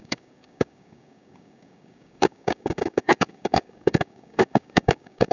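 Sharp clicks and knocks of hard plastic parts being handled and fitted together, with a hand hex driver turning a screw into a 3D-printed corner bracket on a clear plastic container. A few scattered clicks, a silent gap of about a second and a half, then denser clicking in the second half.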